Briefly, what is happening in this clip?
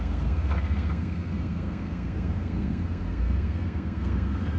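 Heavy earthmoving machinery at work: a diesel engine's steady low rumble with a few sharp knocks.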